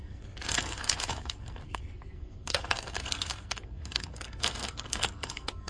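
Plastic wrapper of a packet of Oreo sandwich cookies crinkling as it is picked up, turned over and handled, in three bursts of crackling, over a steady low hum.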